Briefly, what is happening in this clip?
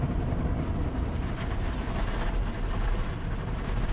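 Automatic tunnel car wash running over the car, heard from inside the cabin: water spraying and washing across the glass and body over a steady low rumble of the wash equipment.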